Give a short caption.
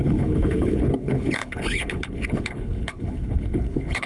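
Iceboat under way on the ice: a loud, continuous scraping rumble from the runners, with dense rattling clicks and knocks from the boat and its rigging.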